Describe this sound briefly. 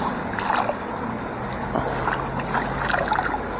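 Small water splashes and drips from a landing net being dipped into and lifted out of shallow creek water while a trout is released, a handful of short, sharp plops over a faint steady hiss.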